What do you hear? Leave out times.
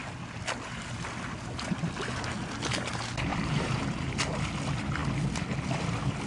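Escort motorboat's engine humming steadily, with water rushing and the swimmer's front-crawl strokes splashing alongside.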